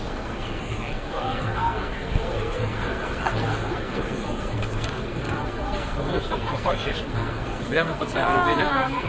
Horse Guards Parade and Whitehall - Stand with Ukraine! London Anti-War Rally, Whitehall. 26 February 2022
About twenty minutes at the 'Stand with Ukraine!' Anti-War Rally in London. Binaural recording made with Tascam DR-05, Roland CS-10EM binaural microphones/earphones.